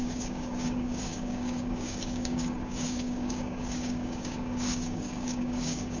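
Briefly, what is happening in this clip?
Hands gathering and tucking a ball of risen bread dough into shape, giving faint, irregular soft rustling, under a steady low hum.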